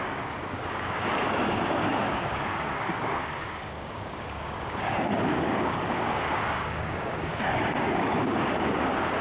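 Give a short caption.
Sea waves washing onto the beach in irregular surges, with wind blowing over the microphone.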